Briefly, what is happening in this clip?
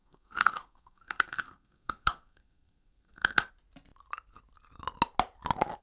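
Close-miked chewing of a mouthful of edible chalk candy.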